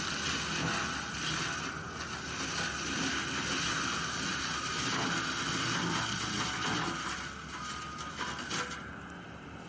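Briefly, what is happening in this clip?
New Holland tracked skid steer with a forestry mulching head running under load, its spinning rotor grinding through olive brush: a steady machine din with irregular louder surges as the head bites into wood.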